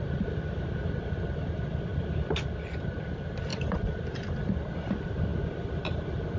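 A few light clicks and knocks from objects being handled, over a steady low hum.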